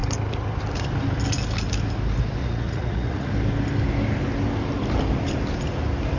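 Busy street ambience: a vehicle engine runs with a steady low rumble, and a few light metallic clinks come about one and a half seconds in.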